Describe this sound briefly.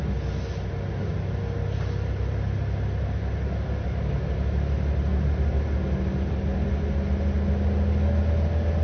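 Pesa Link class 632 diesel railcar running, heard from aboard: a steady engine drone over the rumble of the running gear.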